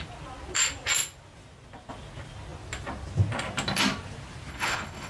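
Metal-on-metal clinks as a machined bushing is pushed onto the lathe's change-gear stud: two sharp clinks about half a second in, a few light ticks, then another sharp clink around three and a half seconds in.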